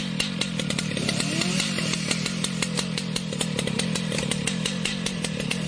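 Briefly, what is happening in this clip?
Large Stihl two-stroke chainsaw running steadily, its engine note holding at an even pitch without revving up or down.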